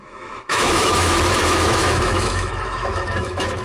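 Road crash: a sudden loud crashing noise just under a second in, with a steady low hum beneath it, holding for about two seconds and then fading.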